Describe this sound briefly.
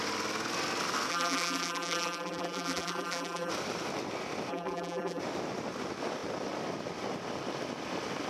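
Motorcycle running along at town speed, heard on board with wind and road noise on the microphone. The machine is a Yamaha XT1200Z Super Ténéré, whose engine is a parallel twin.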